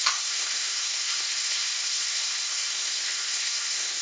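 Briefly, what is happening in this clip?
Raw cubed chicken breast searing in hot olive oil with onion and garlic in a stainless steel sauté pan, a steady sizzle.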